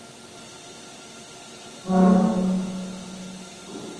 Strangely creepy industrial sound
Industrial sound, very horn like and creepy. A haunted radiator.
haunting, acoustic, vibrating, pipe, Industrial, container